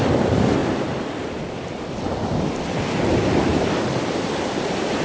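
Ocean surf: a steady wash of waves that swells twice, once just after the start and again about three and a half seconds in.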